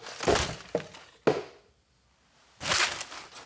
Sound effects > Objects / House appliances
Rustling Cardboard
Various sounds made from cardboard.
material, cardboard, paper, box, rustle, scrape